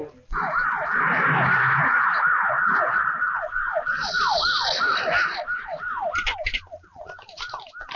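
Police siren sounding in quick, repeated falling sweeps, a couple a second, fading away over the last few seconds.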